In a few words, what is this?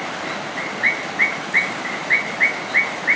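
bird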